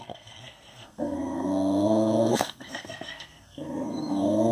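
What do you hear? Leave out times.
Dog growling at its own reflection: long rumbling growls, one after another, with a few short sharp barks between them.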